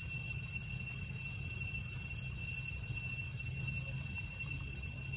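Steady high-pitched droning whine of a forest insect chorus, with a low rumble beneath it.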